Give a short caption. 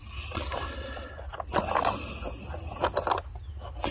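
Scattered light plastic clicks and handling noises as the ignition coil pack connectors on a four-cylinder engine are unlatched and pulled off by hand.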